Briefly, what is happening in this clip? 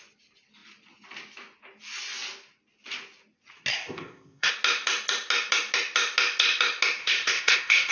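Knife blade slicing through sheets of paper: a series of short, papery cutting swishes.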